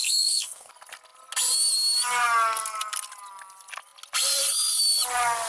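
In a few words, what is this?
power drill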